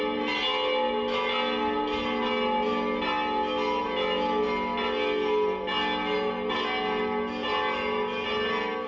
Soundscapes > Urban
Recorded in Kotor old town by phone, recording features the resonant chimes of Kotor’s historic church bells.